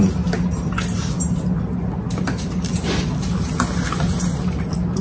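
Two people eating with forks: faint chewing and a few light clicks of forks on plates, with a short hummed sound from a mouth right at the start and again near the end, over a steady low hum.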